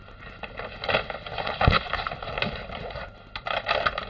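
Protective release paper on a sticky diamond painting canvas crinkling and rustling as it is handled and peeled back, in two bouts, with a soft thump about halfway through.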